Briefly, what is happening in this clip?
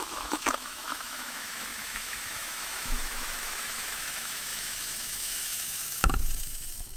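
A red fizzy drink is poured into a glass.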